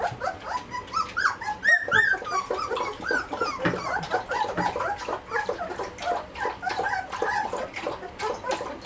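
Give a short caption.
A litter of 2½-week-old Belgian Malinois puppies whimpering and squeaking, many short high calls overlapping without a break, with scattered small clicks.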